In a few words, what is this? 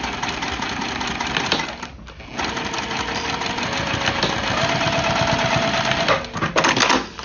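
sewing machine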